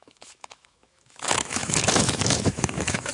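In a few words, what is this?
handling noise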